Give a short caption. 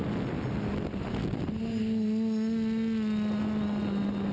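A quadcopter's four Tiger Motor AT2216 brushless motors with 10-inch APC slowfly props, heard from onboard as a steady buzz that dips briefly a few times with the throttle.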